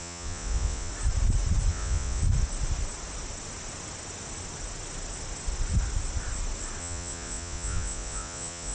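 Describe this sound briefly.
Steady high-pitched chorus of crickets and other insects, with irregular low rumbles and thumps close to the microphone.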